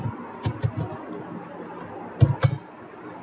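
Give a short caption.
Typing on a computer keyboard: a run of irregular key clicks, with a few louder keystrokes standing out.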